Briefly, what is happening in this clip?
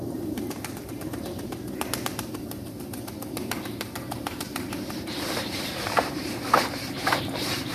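A chattering lory bathing in water running from a garden hose onto tiles.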